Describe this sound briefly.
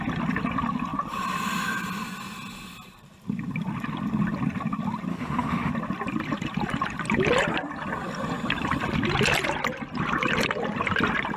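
Scuba regulator breathing heard underwater: short hissing inhalations alternating with long bubbling exhalations, about four breaths in all.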